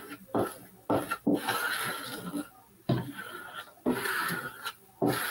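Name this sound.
squeegee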